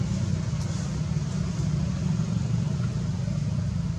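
A steady low rumble that does not change.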